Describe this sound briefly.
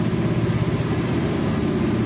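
Indian Railways WAG-7 electric locomotive running with a steady low machine hum.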